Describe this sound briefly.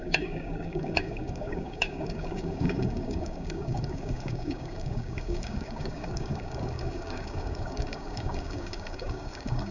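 Underwater water noise: a continuous wash with bubbling and scattered clicks.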